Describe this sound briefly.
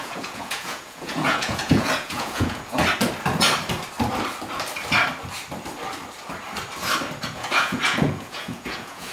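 A flat-coated retriever and a Cairn terrier play-fighting, making a continuous run of short, irregular dog noises and panting as they mouth at each other.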